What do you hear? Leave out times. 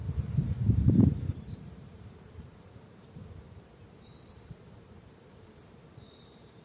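Honeybees buzzing around an open hive crowded with bees, a steady hum.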